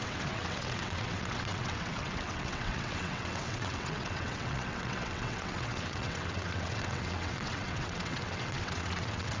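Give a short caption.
Steady rain pattering, full of fine crackling drops, over a low steady rumble.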